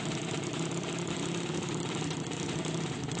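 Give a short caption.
Drag racing motorcycle engines revving hard and continuously.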